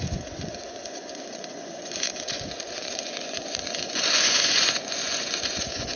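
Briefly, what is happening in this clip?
Offal and meat sizzling and crackling on a wire grill over a gas burner, over a steady hiss.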